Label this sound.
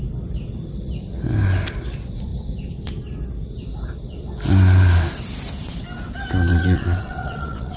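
rooster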